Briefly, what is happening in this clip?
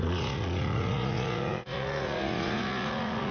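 Off-road trucks' engines revving and running in a run of short clips, with people's voices and shouts over them.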